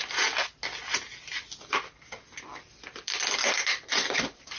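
Dessert-cup packaging being pulled and torn open by hand, crinkling and rustling, with a denser, louder spell of tearing about three and a half seconds in.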